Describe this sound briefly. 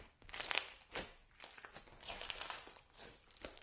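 Hands kneading and stretching clear slime packed with foam beads: sticky crackling, popping and crunching in irregular bursts.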